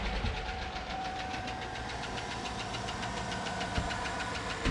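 2008 Chevrolet Tahoe's 5.3-litre V8 idling just after start-up, with a fast, regular knock ticking over the idle. The owner takes it for more of a knock than a lifter noise and blames a hardened oil pickup tube O-ring and low oil pressure rather than a collapsed AFM lifter. A couple of faint thumps come near the end.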